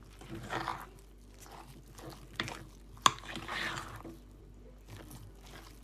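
A hand mixing and squeezing soft quark dough in a bowl, in irregular strokes, with one sharp tick about three seconds in.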